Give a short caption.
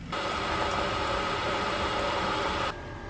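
Single-serve brewer dispensing hot water into a glass mug over a tea bag.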